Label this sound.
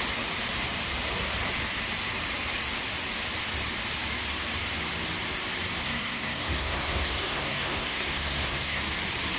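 model train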